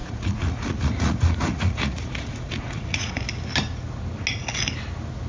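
Serrated table knife sawing back and forth through a soft egg pancake, a quick run of short rasping strokes. In the second half the knife and fork click and scrape against the ceramic plate a few times, the sharpest about four and a half seconds in.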